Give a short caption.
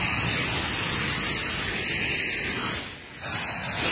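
Saites, hand-held cardboard rockets packed with gunpowder, burning with a loud rushing hiss as they spew fire and sparks.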